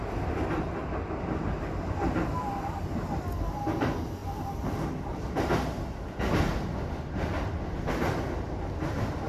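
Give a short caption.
E233-1000 series electric commuter train running on the line, heard from inside the train.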